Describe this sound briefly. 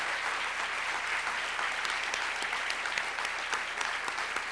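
Audience applauding.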